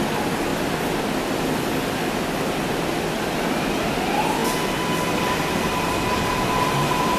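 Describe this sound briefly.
MARTA rapid-transit train pulling out of the station under power.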